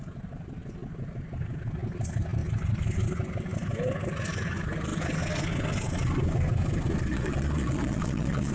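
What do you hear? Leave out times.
Diesel locomotive hauling a passenger train away from the station under power.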